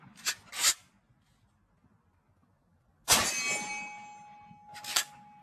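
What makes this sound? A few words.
shotgun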